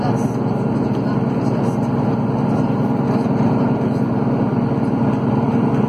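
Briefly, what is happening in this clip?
Running noise of a passenger train heard from inside the carriage as it crosses a steel railway bridge: a steady rumble with faint hums and a few light clicks.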